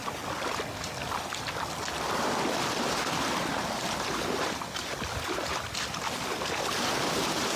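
Small Gulf of Mexico waves washing up on a sandy beach, the surf swelling about three seconds in and again near the end.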